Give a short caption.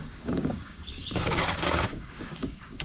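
Kayak paddle strokes in shallow water, with hard knocks.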